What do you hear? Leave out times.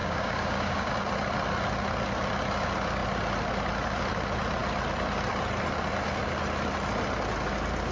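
Engine-driven portable band sawmill running steadily, its band blade cutting through a large log.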